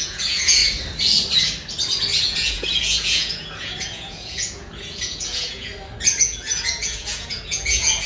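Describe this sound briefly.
A flock of yellow-sided conures, a colour mutation of the green-cheeked conure, squawking and chattering: many short, high-pitched calls overlapping almost without a break.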